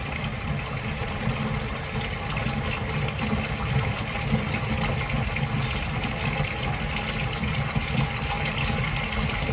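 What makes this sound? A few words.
water tap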